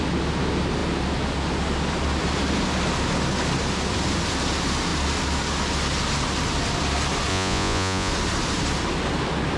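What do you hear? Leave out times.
Rollover car wash gantry working over a pickup truck: spinning soft-cloth brushes and water spray make a loud, steady rushing noise over a low machine hum. The hiss changes in tone a few times as the sprays shift.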